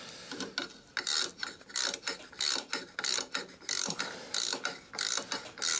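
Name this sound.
ratchet wrench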